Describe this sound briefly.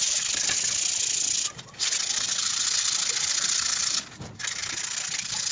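Hand sanding of a rusty steel office-chair base: abrasive rubbed back and forth along the legs in a steady scratchy hiss.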